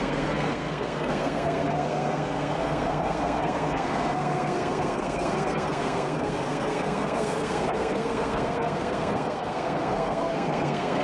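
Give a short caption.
Nagoya subway Meijo Line trains at an underground station platform: a train running past with a steady rumble of wheels on rail and an electric motor whine that glides up and down in pitch.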